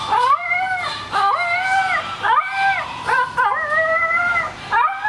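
Poodle howling in a series of drawn-out notes, each rising and then held, about one a second, breaking into shorter yips near the end.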